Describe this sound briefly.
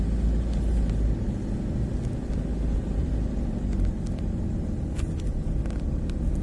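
Low rumble of a car driving, heard from inside its cabin.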